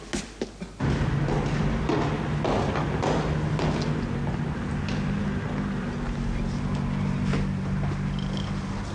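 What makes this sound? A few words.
footsteps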